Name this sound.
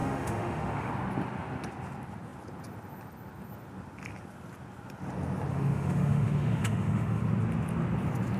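traffic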